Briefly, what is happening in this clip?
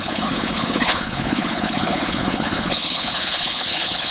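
Engine-driven homemade circular saw bench running steadily as its blade rips along a mahogany log.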